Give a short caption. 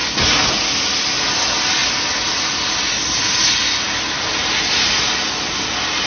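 500 W fiber laser cutting head cutting thin spring steel.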